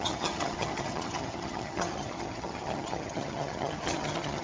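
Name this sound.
boat engine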